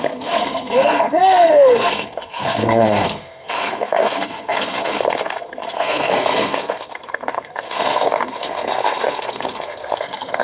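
Manual chain hoists rattling and clinking as their steel hand chains are pulled hand over hand, a dense run of metal clicks while a heavy stone slab is lowered. A short shout about a second in.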